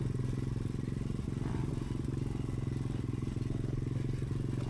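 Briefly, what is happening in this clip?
Enduro dirt bike engine running at a steady, low pitch, its sound muffled, with no big revs and a few faint clicks.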